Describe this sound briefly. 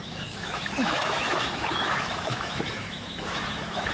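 Pond water splashing and sloshing around a person swimming through it, with short bird chirps now and then.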